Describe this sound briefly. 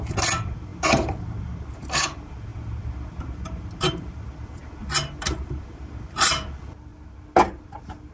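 A pressed-steel toy truck body part being handled on a wooden workbench: irregular short scrapes and light clicks as the metal rubs and taps against the wood.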